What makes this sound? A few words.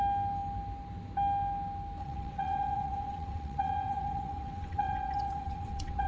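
car chime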